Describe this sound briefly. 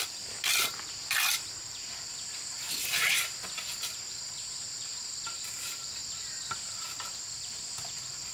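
Steady high-pitched insect chorus.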